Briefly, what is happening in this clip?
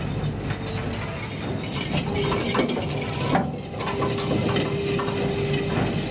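Fishing cutter's deck winch and net gear working the trawl net: rapid mechanical clattering and ratcheting over the steady drone of the boat's engine.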